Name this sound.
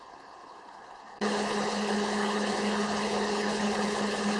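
machine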